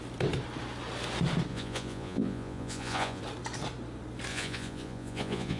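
Plastic lids being pressed and snapped onto plastic deli containers, a few sharp clicks about a second apart and then a quicker run of clicks and crinkles near the end.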